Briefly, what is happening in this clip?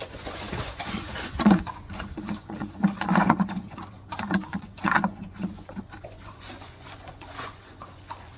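Knocks and scrapes from a Shire horse's hoof being brushed and handled on a metal hoof stand, with the horse's hooves clopping and shifting on hard ground.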